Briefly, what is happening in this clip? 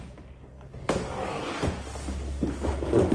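Hands handling a cardboard box and a utility knife slitting the tape along its top seam.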